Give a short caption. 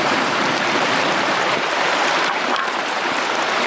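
Mountain stream rushing over rocks: a loud, steady hiss and splash of flowing water.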